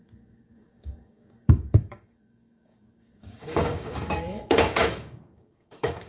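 Kitchen handling noise of a plastic mixing bowl of pancake batter with a wooden spoon in it. There are a couple of hard knocks about one and a half seconds in, then a stretch of scraping and clatter. Near the end comes a rapid run of even clicks.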